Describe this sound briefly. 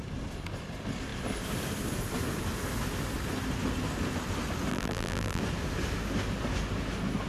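Railbus train of class 798 Schienenbus units running past on the track.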